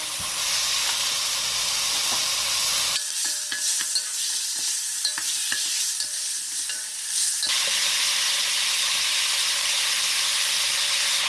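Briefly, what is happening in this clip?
A kitchen knife chops in quick, uneven strokes on a wooden cutting board.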